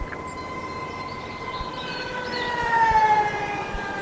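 The twin brushless electric motors and two-blade propellers of a 3D-printed RC plane whining at high speed. The whine swells to its loudest about three seconds in, then drops in pitch and fades as the plane passes.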